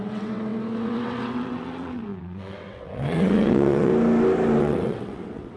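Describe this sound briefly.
Sports cars, among them a Spyker C8 with its Audi-sourced 4.2-litre V8, accelerating past at full throttle.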